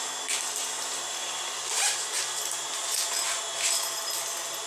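A padded fabric zipper pouch being handled and pressed into shape by hand: rustling of the fabric and zipper, with a handful of short scrapes.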